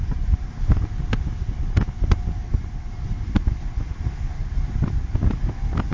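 Steady low rumble inside a Great Western Railway HST's Mark 3 passenger coach running at speed, with sharp irregular clicks and clunks from the wheels on the track, several close together about one and a half seconds in and again near the end.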